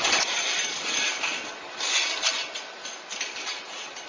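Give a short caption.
Stiff plastic farm wire rustling and clicking as it is wound and knotted around a metal pole, with a few sharp ticks over a steady hiss.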